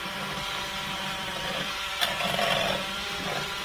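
Pampered Chef Flex+ cordless hand mixer running with its beaters in a bowl of cooked chicken breasts, shredding the meat; a steady motor hum with a sharp knock about two seconds in.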